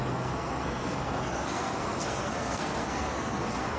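Steady low background rumble of an indoor hall. In the second half come a few sharp knocks about a second apart: a tennis ball struck by rackets in a rally on clay.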